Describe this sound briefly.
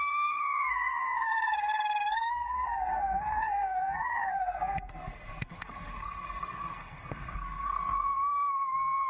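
A wavering, whistle-like tone of wind over the kiteboarding control bar and its lines, over the low rush of wind and water.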